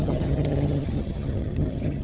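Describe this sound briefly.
Dog sled running over snow behind a dog team, a steady rushing noise from the runners, with wind buffeting the microphone.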